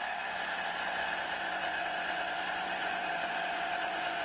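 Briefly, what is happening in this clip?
Bosch cordless jigsaw cutting through plywood.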